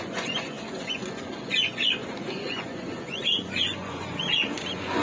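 Parrot chicks cheeping: short, high begging chirps, mostly in quick pairs, a handful of times.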